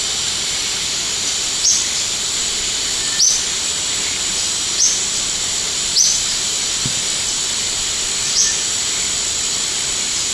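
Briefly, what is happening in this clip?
Outdoor wildlife ambience: a steady high insect hum.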